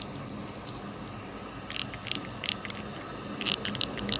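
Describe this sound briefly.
Hot Wheels 1/64 diecast Volkswagen ID R being worked in the fingers and squeaking.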